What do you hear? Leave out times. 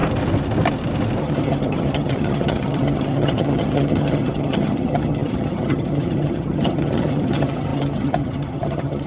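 Inside a car on a dirt road.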